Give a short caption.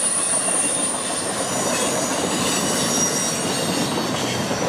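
A CSX intermodal train's double-stack container well cars rolling past, a steady rumble of wheels on rail with scattered clicks and a few high-pitched wheel squeals that come and go.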